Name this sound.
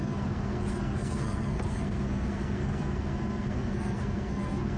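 hum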